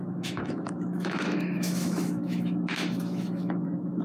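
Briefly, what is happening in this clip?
Rustling and small clicks of a phone being handled close to its microphone, over a steady low hum.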